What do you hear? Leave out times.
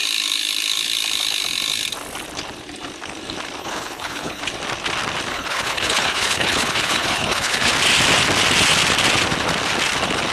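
Wind rushing over the microphone of a bicycle-mounted camera while riding, a steady noise that swells and eases several times.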